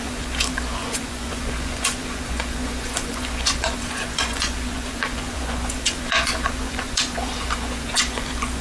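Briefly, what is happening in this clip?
Close-miked chewing and lip-smacking of a mouthful of fried rice and beef, with scattered small clicks as the utensils scrape the frying pan.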